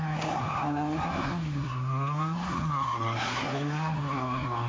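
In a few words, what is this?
car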